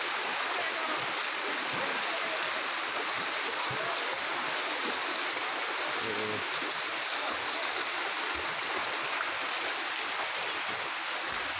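Floodwater rushing past in a steady stream, a constant rush of flowing water.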